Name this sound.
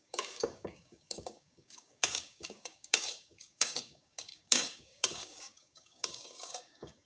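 cutlery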